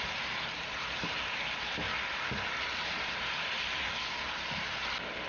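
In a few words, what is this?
sizzling food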